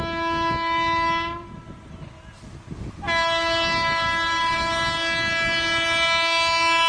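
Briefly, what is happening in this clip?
WAP4 electric locomotive's horn sounding three long blasts as the express approaches at speed.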